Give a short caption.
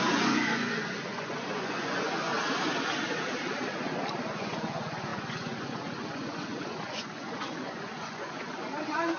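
A road vehicle running steadily, with indistinct voices mixed in.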